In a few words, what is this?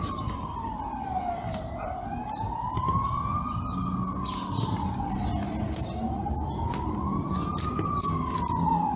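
siren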